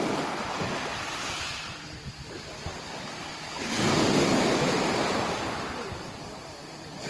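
Small waves breaking and washing up a beach of sand and fine pebbles, the rush swelling and fading, loudest about halfway through and again near the end.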